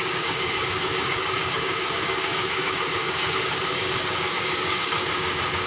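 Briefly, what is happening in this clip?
Sawmill band saw running steadily, its blade cutting through a log.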